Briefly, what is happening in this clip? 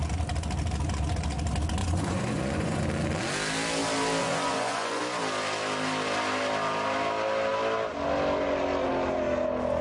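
Drag car's engine idling loud and steady at the starting line.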